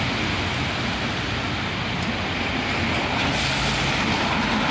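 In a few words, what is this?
bus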